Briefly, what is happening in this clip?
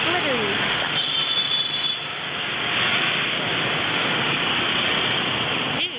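Street ambience of dense motorbike and road traffic noise mixed with people's voices.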